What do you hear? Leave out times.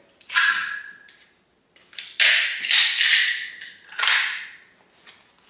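Gun gear being handled on a stone countertop: a string of sharp clacks and snaps.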